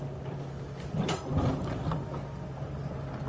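Kobelco excavator's diesel engine running steadily, with a sharp clank at the start and a cluster of knocks and scrapes about one and a half seconds in, as the bucket works the rock.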